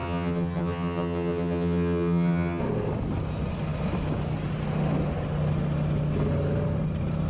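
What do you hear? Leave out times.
Off-road vehicle engine running on a trail ride.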